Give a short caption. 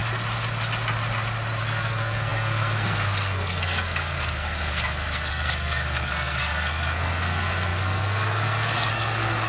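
Diesel engine of a small construction machine running steadily.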